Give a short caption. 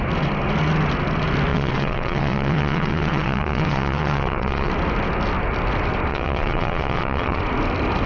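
Steady road noise of a vehicle on the move: engine and tyre noise, with a low engine drone that swells and fades several times.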